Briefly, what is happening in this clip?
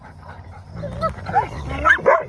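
Wolfdog pups squabbling over a possession. A low rumbling growl comes first.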